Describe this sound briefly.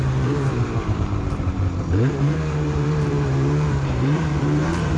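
Turbocharged 850 two-stroke engine of a Polaris Pro-RMK Patriot Boost snowmobile being ridden under throttle.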